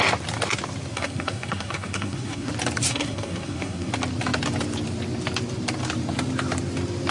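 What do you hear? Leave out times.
Crackling and small clicks of hands working loose potting soil around roots and a rock.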